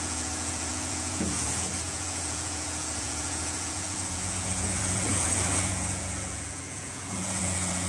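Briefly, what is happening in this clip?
Diesel engine of a concrete transit mixer truck running steadily.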